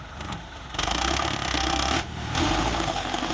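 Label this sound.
tractor engine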